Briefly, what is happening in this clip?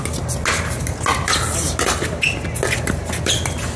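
Pickleball rally.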